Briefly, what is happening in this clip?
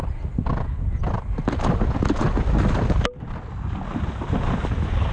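Horse galloping.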